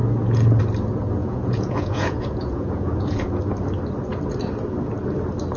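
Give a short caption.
Close-up eating sounds: chewing and slurping spaghetti carbonara, with scattered short clicks from a fork in a paper cup, over a steady low background hum.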